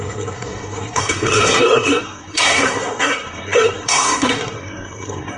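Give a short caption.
A metal spatula stirs and scrapes chickpeas and potatoes in masala around a metal kadai, clanking against the pan.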